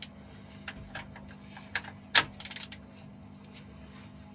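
Ratchet torque wrench on a diesel engine's cylinder head nuts: a few light metallic clicks and knocks as the socket goes on, then a sharp click about two and a half seconds in, followed by a quick run of ratchet clicks. The sharp click is the wrench releasing at its 110 setting on a nut that is already tight.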